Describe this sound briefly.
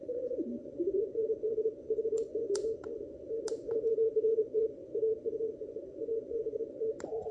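Morse code (CW) signal on the 80 m amateur band received by a Belka-DSP shortwave receiver: a single tone keyed on and off in dots and dashes over a narrow band of hiss, with the tone sliding in pitch as the receiver is tuned.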